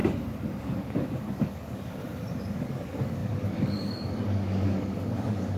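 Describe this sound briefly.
SNCF BB 60000 diesel locomotive running and approaching with a steady low engine hum.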